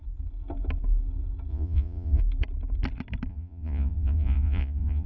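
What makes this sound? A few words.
wind noise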